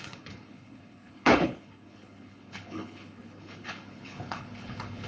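An under-counter freezer being shut, with one sharp thud about one and a half seconds in, followed by a few faint light knocks.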